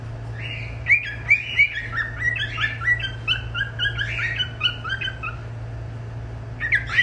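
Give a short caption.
Lutino cockatiel singing.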